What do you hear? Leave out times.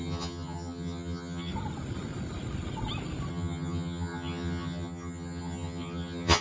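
A steady high-pitched insect drone of the forest edge.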